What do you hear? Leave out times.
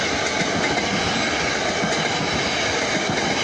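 Metlink Matangi electric multiple unit passing close by, its wheels running on the rails in a steady rush of noise.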